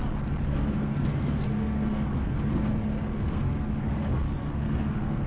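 Nagara 600-series diesel railcar under way: a loud, steady diesel engine drone with the train's running noise.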